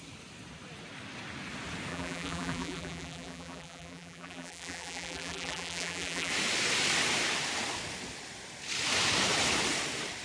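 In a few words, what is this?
sea waves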